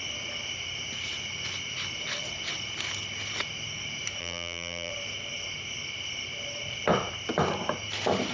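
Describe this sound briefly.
Steady high chorus of night insects, several pitches trilling at once.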